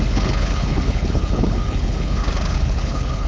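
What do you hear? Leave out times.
Heavy road-works machinery running steadily, a truck's diesel engine noise with a high beep repeating in short pulses, like a reversing alarm.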